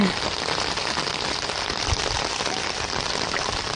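Steady rain pattering: an even hiss made of many small drop ticks. A voice trails off at the very start.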